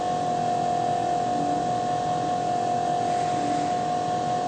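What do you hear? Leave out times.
2001 Dodge 24-valve Cummins 5.9 L inline-six diesel running steadily with a high, even whine over the engine note, just after its fuel system has been primed through the new spin-on filter.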